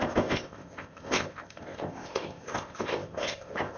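Large metal inner piece of a Ram TRX front bumper being worked loose by hand: a string of irregular clanks, clicks and scrapes, with the sharpest knock about one and a half seconds in.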